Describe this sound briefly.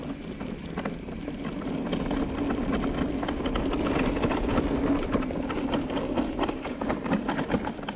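Mountain bike ridden down rough, flowy singletrack: tyres rolling over dirt and stones, with many small knocks and rattles from the bike and a steady low hum.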